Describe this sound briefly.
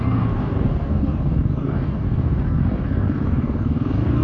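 Enduro motorcycle engine being ridden off-road, revving up and down constantly as the throttle is worked over rough ground.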